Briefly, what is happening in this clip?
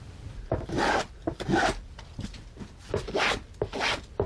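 Hand plane shaving the wooden frame of a frame-and-panel door in short strokes, each a quick rasping pass.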